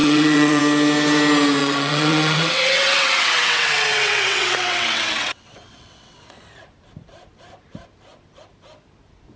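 Angle grinder cutting corrugated plastic roofing sheet: a loud, steady whine that slides down in pitch partway through, then cuts off suddenly about five and a half seconds in. A quick series of light knocks, about four or five a second, follows more quietly.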